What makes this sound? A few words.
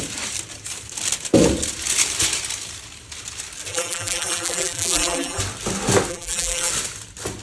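paper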